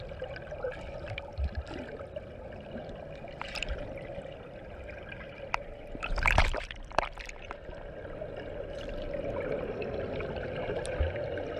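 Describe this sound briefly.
Pool water heard underwater through an action camera's waterproof housing.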